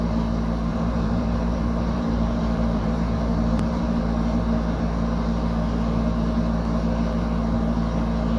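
A steady low machine hum with hiss, holding level without change, and a faint tick about three and a half seconds in.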